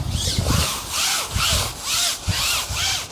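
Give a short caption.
Match-fishing pole being worked out over the water.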